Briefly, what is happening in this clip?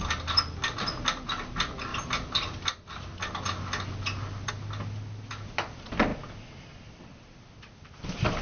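Horizontal window blind slats rattling and clicking rapidly as they are pulled and straightened by hand.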